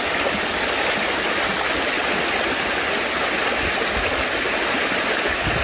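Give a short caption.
Small, shallow stream running over stones and rocks.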